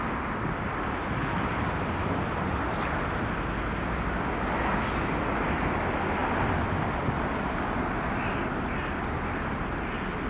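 2TE25KM two-section diesel locomotive approaching at the head of a freight train, its diesel engine running steadily.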